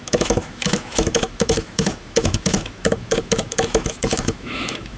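Typing on a computer keyboard: a quick, uneven run of keystrokes, a short phrase being typed, stopping about four and a half seconds in.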